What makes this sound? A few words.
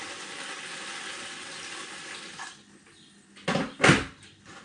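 pouring water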